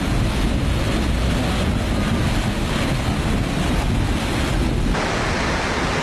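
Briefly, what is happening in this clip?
Floodwater churning and splashing around a passenger train moving through it, with wind buffeting the microphone.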